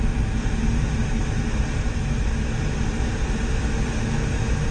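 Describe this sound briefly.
Steady rush of air over a sailplane's canopy and fuselage in gliding flight.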